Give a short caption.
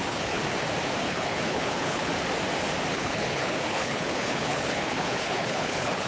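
A steady rush of flowing river water: an even, unbroken hiss with no bird calls standing out.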